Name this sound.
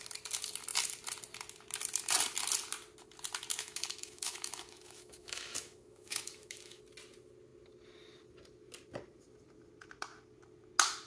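plastic bag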